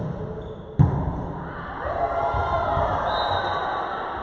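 A volleyball hits with one sharp, loud smack about half a second in, echoing around the sports hall. Then players and spectators shout and cheer as the rally ends.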